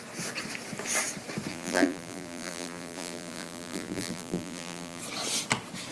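Two small dogs play-fighting: faint, short dog noises and scuffling in an irregular scatter, loudest about one and a half seconds in and again near the end.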